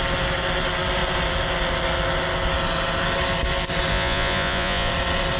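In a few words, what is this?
drone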